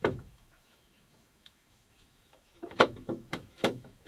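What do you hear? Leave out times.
Green bamboo poles knocking and rubbing as crosspieces are worked into the holes of a bamboo chair frame's uprights: irregular wooden knocks and thunks in clusters, with two short pauses.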